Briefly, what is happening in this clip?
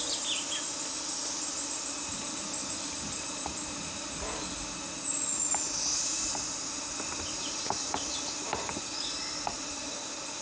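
Forest ambience of insects trilling steadily and high-pitched.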